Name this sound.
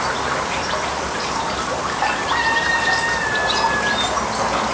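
bird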